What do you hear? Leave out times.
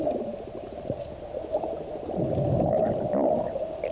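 Underwater sound of a scuba diver breathing through a regulator.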